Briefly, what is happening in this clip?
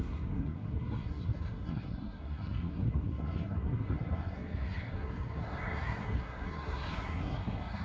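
Racing kart engine on the track.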